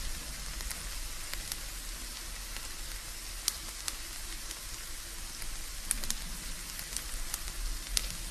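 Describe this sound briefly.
Bacon frying.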